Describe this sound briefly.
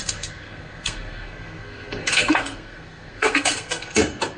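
Ratchet and socket extension clicking and clinking while being worked onto a spark plug in an engine bay.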